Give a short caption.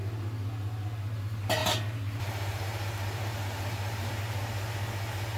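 A metal spatula stirring and scraping shredded vegetables in a metal wok while they sizzle.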